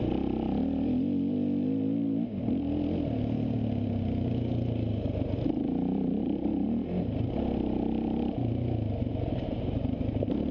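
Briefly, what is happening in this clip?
Quad (ATV) engine revving up and down repeatedly as it is ridden hard over a dirt enduro trail. Its pitch climbs and falls with the throttle, with a few brief dips in level.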